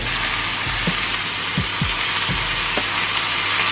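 Frozen pork chops searing in a hot frying pan: a steady sizzle with scattered soft pops.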